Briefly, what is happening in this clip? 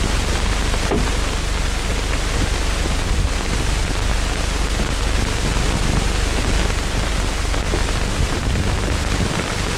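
Steady hiss of an old film soundtrack.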